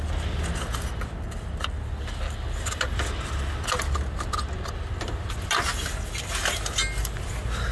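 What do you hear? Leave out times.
Parts handled by hand under a truck's hood give a few sharp metallic clicks and light rattles, heard over a low, steady rumble.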